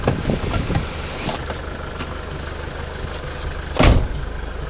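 Four-wheel-drive's engine idling steadily, heard from inside the cabin. A few knocks and rattles come in the first second, and the driver's door is shut with one loud thump about four seconds in.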